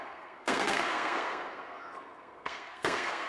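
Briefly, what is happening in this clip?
Aerial firework shells bursting overhead one after another.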